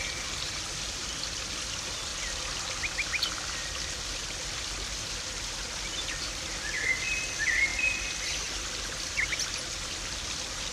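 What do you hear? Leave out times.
Garden pond water trickling and splashing steadily.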